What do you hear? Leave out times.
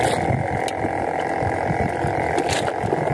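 Small fishing boat's engine running steadily, mixed with wind and water noise and a few sharp clicks.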